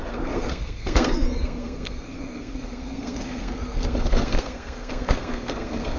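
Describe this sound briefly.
Mountain bike riding over a dirt trail: a steady hum over low rumble, with scattered sharp knocks and rattles from bumps.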